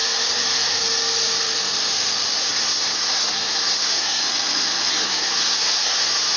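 Electric hand drill running steadily, spinning a metal plumb bob while sandpaper is pressed against it, giving a continuous hiss of abrasive on metal over the motor. A faint hum in the sound drops away about one and a half seconds in.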